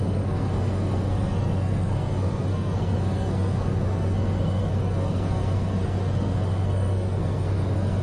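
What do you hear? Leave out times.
Cessna 208 Grand Caravan's single PT6A turboprop engine and propeller running steadily in flight, heard from inside the cockpit as a loud, even drone with a deep propeller hum, on the descent to land.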